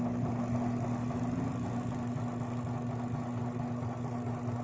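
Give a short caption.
Sharp top-loading automatic washing machine running empty, its motor wired straight to a single timer and turning the tub: a steady motor hum with a mechanical whirr.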